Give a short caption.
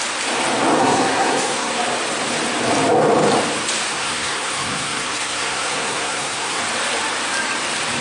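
Steady rain falling, an even hiss, broken by about six short, louder thumps.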